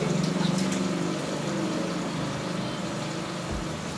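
Marinated chicken pieces sizzling in a hot pan under a steady low hum, with a few soft knocks near the end as the pieces start to be stirred.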